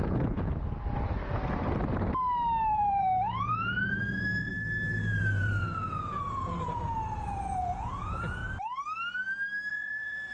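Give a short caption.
Emergency vehicle sirens, in separate clips.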